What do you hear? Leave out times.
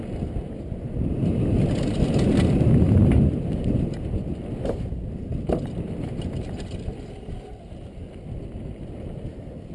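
Downhill mountain bike descending a rocky, dusty trail at speed, heard from the rider's helmet camera: a steady rumble of tyres crunching over loose stones and the bike rattling.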